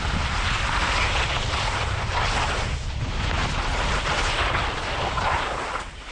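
Wind rushing over an action camera's microphone at speed on a ski run, with a low rumble, over the hiss and scrape of edges on chopped spring snow that rises and falls with the turns.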